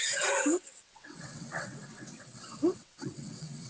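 Breathy laughter: a loud burst of laughing breath right at the start, then quiet, with one short faint laugh about three seconds in.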